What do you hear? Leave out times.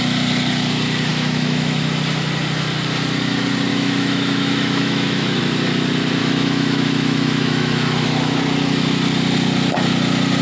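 An engine running steadily at idle, gradually getting louder. A few short, sharp knocks come through it.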